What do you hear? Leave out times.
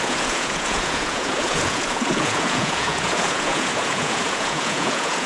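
River water rushing steadily around someone wading across a fast-flowing river, with low thumps now and then.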